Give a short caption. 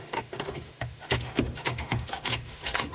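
A hand scraper chipping and scraping at sound-deadening mat frozen brittle with dry ice on a car's steel floor pan: a run of irregular sharp knocks and scrapes as the deadening cracks loose.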